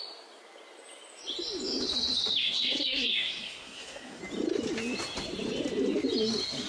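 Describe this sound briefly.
Caged domestic pigeons cooing.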